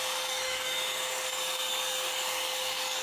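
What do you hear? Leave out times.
Revlon Salon one-step hair dryer and styler (paddle-brush hot-air dryer) running steadily on its high setting while it is drawn through a section of wet hair.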